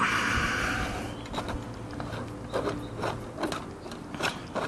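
Socket ratchet wrench working a 17mm nut loose on a motorcycle fork cartridge: a rasping run of rapid ratchet clicks near the start, then separate, irregular clicks, a few a second, as the handle is swung back and forth.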